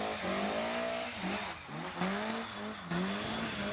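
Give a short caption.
Rally car engine driven hard, its revs repeatedly climbing and falling back as the driver accelerates, shifts and lifts, over a steady high hiss of tyre noise.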